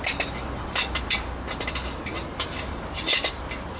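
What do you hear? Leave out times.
Camp cookware and utensils clinking and knocking as they are handled.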